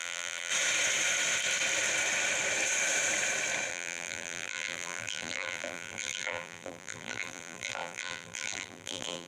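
Water poured into hot oil and beetroot–coconut paste in a pressure cooker pot, sizzling loudly at first and dying away over the first four seconds or so. Then a spoon stirs the curry, scraping and knocking against the metal pot in a string of irregular clicks.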